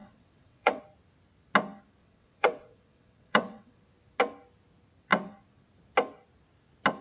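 Clock-like ticking, one sharp tick a little less than once a second, evenly spaced, each dying away quickly.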